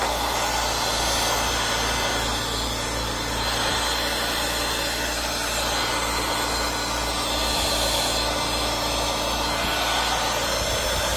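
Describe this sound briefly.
Small handheld vacuum cleaner running steadily while it vacuums around a coffee grinder's base.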